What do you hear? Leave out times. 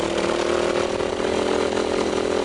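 Go-kart engine heard from on board at racing pace, its pitch rising under throttle on the straights and dropping as the driver lifts for each corner, again and again through the lap.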